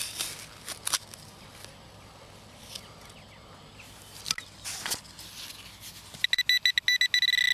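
A digging tool scrapes and chops into soil a few times. Then, about two-thirds of the way in, a metal detecting pinpointer starts beeping: rapid high beeps that run together into a steady tone as it closes on a buried metal object at the bottom of the hole.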